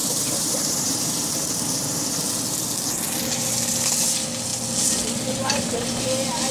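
Pork chops frying in a pan, a steady sizzle.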